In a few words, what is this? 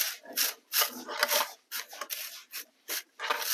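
shovel scraping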